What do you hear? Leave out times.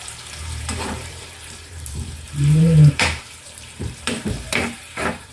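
Pork and sautéed aromatics sizzling in an oiled frying pan.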